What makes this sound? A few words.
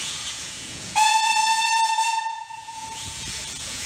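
steam whistle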